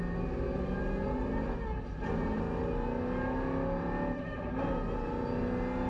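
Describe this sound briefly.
The 5.7-litre LS1 V8 of a VY Commodore track car, heard from inside the cabin, its revs rising and falling through gear changes.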